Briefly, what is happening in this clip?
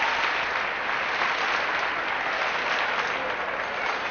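Indoor arena crowd noise with scattered voices.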